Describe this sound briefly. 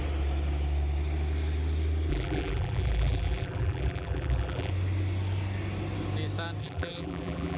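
Heavy diesel trucks going by close at low speed in road traffic, engines running under a steady rumble of traffic.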